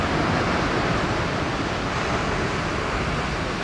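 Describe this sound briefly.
Steady wash of ocean surf, with wind buffeting the microphone.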